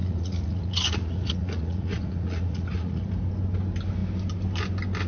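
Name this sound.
chewing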